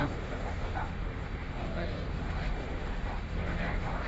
中山區, Taipei City - Soundwalk
Walking in the small streets, Through different streets, Binaural recordings, Zoom H4n+ Soundman OKM II
Zhongshan District, Taipei City, Taiwan, 20 January, 17:16